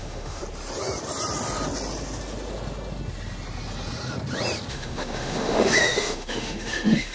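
Losi LMT Son-uva Digger RC monster truck driving on asphalt: its electric brushless motor whines over tyre noise, the whine rising with throttle about four and a half seconds in and again, loudest, around six seconds.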